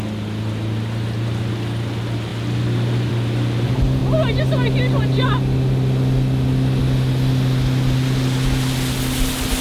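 Outboard motor driving a small boat upriver, running steadily with a low hum; about three and a half seconds in it speeds up a little, rising slightly in pitch and loudness.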